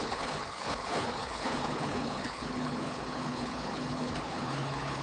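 A Bolde 430-watt electric blender runs steadily, its blades chopping chilies, shallots and garlic into sambal. It cuts off suddenly at the end as it is switched off.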